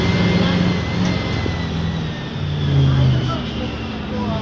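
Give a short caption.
Diesel engine of a Mercedes-Benz OF-1519 BlueTec 5 city bus, heard from inside the cabin, pulling through the gears. Its note climbs, drops at each shift and climbs again, with a higher whine rising and falling alongside.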